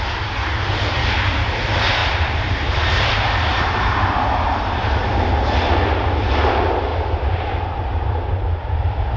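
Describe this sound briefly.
Airliner engines running loud, swelling and easing several times, under heavy wind rumble on the microphone.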